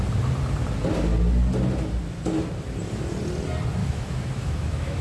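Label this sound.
street traffic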